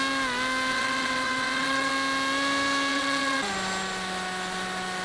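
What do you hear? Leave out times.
Electric motor and propeller of a Tuffwing flying wing, heard from its onboard camera.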